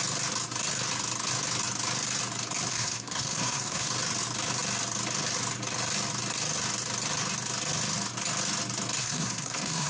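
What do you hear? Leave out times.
Atlas horizontal milling machine running in back gear at about 101 RPM, its 2.5-inch cutter taking a light 0.025-inch pass through 303 stainless steel: a steady gear hum with a fast, even patter of the cutter teeth through the metal. The cut sounds good, a sign the machine handles stainless at this depth.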